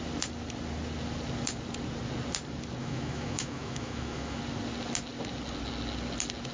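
Piezoelectric spark generator clicking about six times at irregular intervals of roughly a second, each click firing a spark between the electrodes of a micro jet engine combustion chamber.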